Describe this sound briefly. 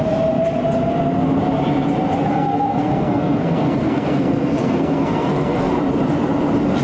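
Keikyu 1000-series electric train pulling out of a station: its traction motors whine, rising in pitch as it accelerates, over the rumble and clatter of the cars rolling past on the rails.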